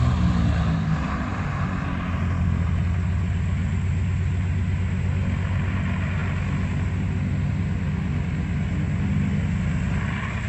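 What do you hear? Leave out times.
Antonov An-2 biplane's nine-cylinder radial engine running with the propeller turning.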